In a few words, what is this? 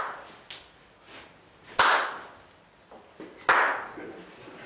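hand clap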